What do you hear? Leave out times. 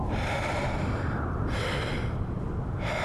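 Deep rhythmic Wim Hof power breathing.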